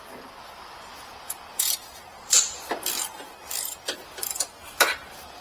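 Irregular clicks and clinks of hand tools and fasteners being worked, with the loudest sharp click a little under two and a half seconds in.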